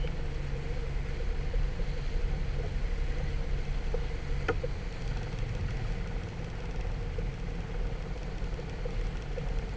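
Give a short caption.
Motorboat engine running steadily as the boat cruises, with a steady hiss over it.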